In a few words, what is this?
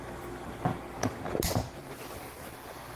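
soda can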